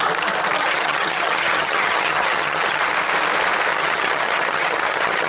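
Studio audience applauding steadily at the end of a comedy routine.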